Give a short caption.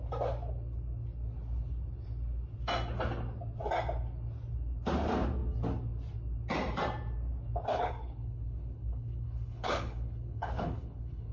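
Ceramic plates clinking and knocking against each other as they are handled and stacked, in irregular sharp clatters, over a low steady hum.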